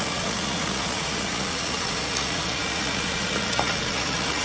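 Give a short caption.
Kubota tractor's diesel engine running steadily while towing the sawmill bedframe on a small trailer, slowly growing louder.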